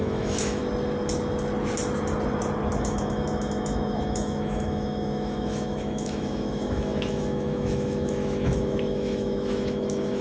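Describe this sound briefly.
Latex gloves being rubbed and stretched on the hands, with scattered sharp snaps of the rubber.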